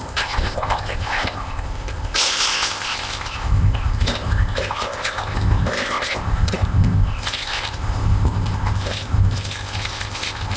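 Water splashing and trickling in uneven surges, over a steady low rumble.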